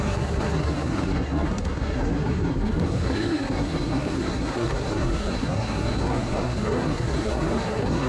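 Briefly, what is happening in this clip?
Wide fat-bike tyres of a 2021 Giant Yukon 2 rolling over groomed, packed snow, a steady rushing noise mixed with wind on the chest-mounted camera's microphone.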